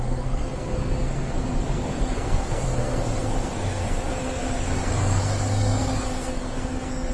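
MAN single-deck city bus driving past below and pulling away, its engine running low under a steady droning hum.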